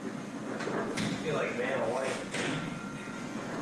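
Two light, sharp knocks, about a second in and again past halfway, with faint indistinct voices in between.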